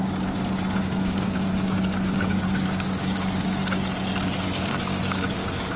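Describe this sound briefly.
Belt-driven glass-cutting and grinding wheels of an old cutting shop running steadily: a constant low hum with a whirring, rushing noise over it.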